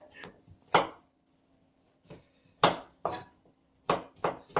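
Chef's knife chopping a peeled cucumber on a plastic cutting board: separate sharp knocks, spaced out at first and coming faster in the last second.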